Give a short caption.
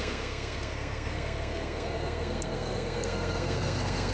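Diesel engine of an unladen truck pulling along the highway.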